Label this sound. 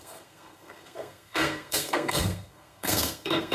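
gas stove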